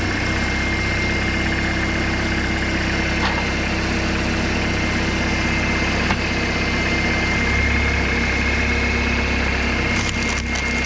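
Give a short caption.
A homemade tractor's engine runs steadily while driving a hydraulic log splitter. Its note shifts a few times as the ram works, with a steady high whine over it. Wood creaks and cracks as logs are forced apart on the wedge.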